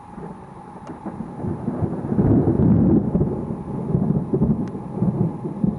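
Thunder rumbling: it builds about one and a half seconds in to a loud peak and then keeps rolling and crackling.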